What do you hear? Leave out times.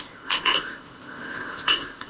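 Metal hand tools clinking and clattering as they are handled around a soft tool bag, with many separate sharp clicks and knocks and short stretches of scraping and rustling.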